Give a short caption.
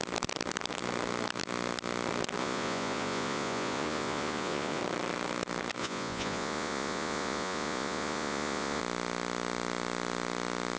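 FPV quadcopter's motors buzzing, heard through the crackly analog video feed, with frequent static clicks and dropouts as it flies.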